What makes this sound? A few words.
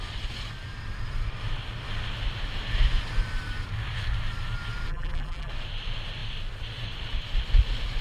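snowboard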